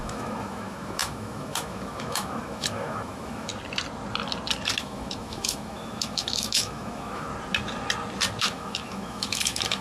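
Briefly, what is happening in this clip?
Plastic Plarail toy train cars being handled.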